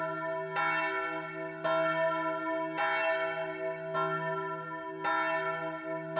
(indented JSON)
{
  "title": "Poschiavo, Schweiz - Morgen einläuten",
  "date": "2016-09-30 07:00:00",
  "description": "Poschiavo erwacht mit Glockenklang",
  "latitude": "46.33",
  "longitude": "10.06",
  "altitude": "1015",
  "timezone": "Europe/Zurich"
}